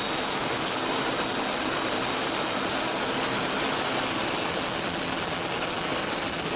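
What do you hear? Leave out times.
Steady in-cockpit noise of a Mirage III in flight: the rush of its SNECMA Atar 09C turbojet and airflow.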